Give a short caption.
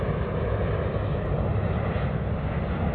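Airbus A350-900 airliner on final approach to land with its gear down, its Rolls-Royce Trent XWB jet engines running: a loud, steady jet noise with faint tones that slowly slide up and down as it passes.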